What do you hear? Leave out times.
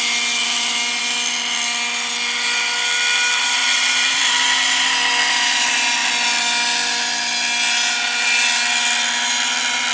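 Raptor 50 nitro RC helicopter in forward flight: its glow engine and rotors give a steady high whine.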